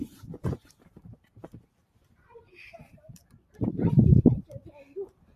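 Handheld camera being moved and rubbed, with scattered clicks and a brief rough rumble about three and a half seconds in, under faint voice sounds.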